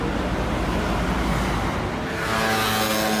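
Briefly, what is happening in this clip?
City street and tram traffic noise.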